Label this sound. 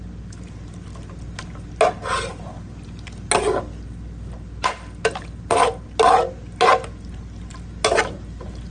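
wok stirring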